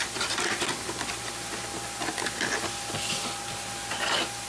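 Scattered light clicks and rustles from handling small objects, over a faint steady high-pitched tone that starts about a second in.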